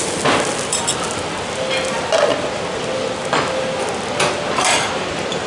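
Metal spatula and utensils clinking and tapping on a steel teppanyaki griddle: about five sharp clinks scattered over a few seconds.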